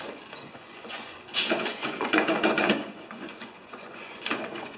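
The Husqvarna snow thrower's small two-stroke engine being started, giving an uneven mechanical clatter. It is louder for about a second and a half from roughly 1.4 s in, and again briefly near the end.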